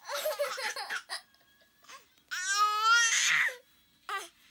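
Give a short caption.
Baby babbling and squealing in several short bursts.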